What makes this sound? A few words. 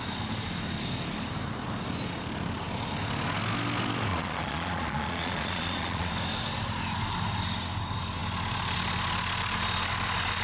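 aircraft engine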